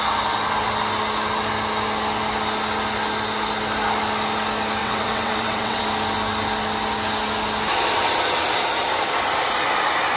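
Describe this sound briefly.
Pressure washer running with a foam cannon.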